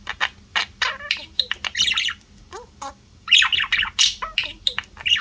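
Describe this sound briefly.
A pair of budgerigars chattering and squawking at each other in long bursts of fast warbling chirps, with short pauses between bursts. The uploader frames it as an argument.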